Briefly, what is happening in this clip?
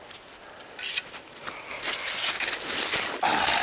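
Irregular crunching and rustling in snow and dry brush as a man moves about handling a dead stick, in several uneven bursts.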